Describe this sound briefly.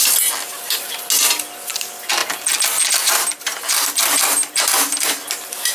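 Irregular clicks, taps and light metallic clanks from a cordless drill and metal car-body parts being handled and set against a car's radiator support.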